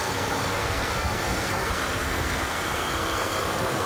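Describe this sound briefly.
Steady, loud aircraft noise on an airfield: a continuous roar and hiss of running engines or power units.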